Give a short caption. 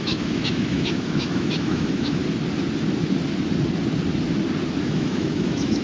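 Outdoor nature ambience.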